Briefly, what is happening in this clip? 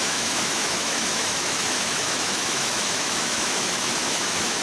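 Rushing water running steadily: a continuous loud hiss with no let-up.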